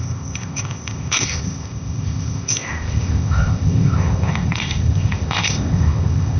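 Small metal parts clicking as a steel bolt, washers and spacers are fitted by hand into a Perrin front sway bar end link: about five sharp clicks spread a second or so apart, over a steady high-pitched background tone.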